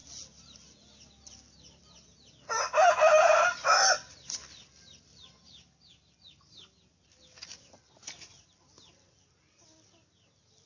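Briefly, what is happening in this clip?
Chickens clucking.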